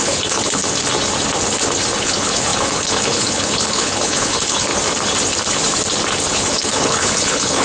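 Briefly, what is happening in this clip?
Meat frying in a small pan on top of a wood-burning tent stove.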